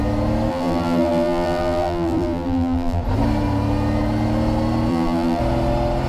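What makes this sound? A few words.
truck engine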